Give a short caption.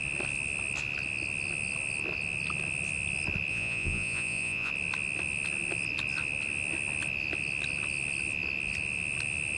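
Rainforest insects droning: one steady high-pitched whine.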